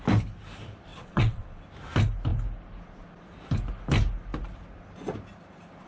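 A Bosch electric hand planer being handled and set down on a wooden workbench: about eight knocks and clunks of its body against the wood, ending about five and a half seconds in. The planer's motor is not running.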